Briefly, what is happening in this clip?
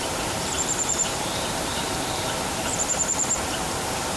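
A wild animal calling in short, high-pitched trills, each a quick run of clicks.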